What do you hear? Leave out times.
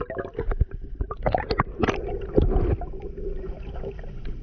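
Seawater sloshing and gurgling around a camera held at the surface, half in and half out of the water, among kicking snorkelers.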